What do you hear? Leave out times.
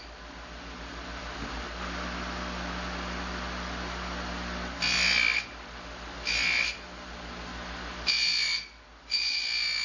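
Bench buffer motor running with a steady low hum while a brass piano pedal is pressed against its rouge-loaded buffing wheel.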